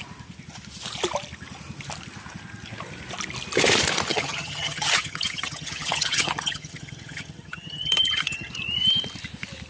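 Water sloshing and trickling as a fish trap is handled and emptied, with a louder splash about three and a half seconds in. A steady low throb runs underneath, and there are a few short chirps near the end.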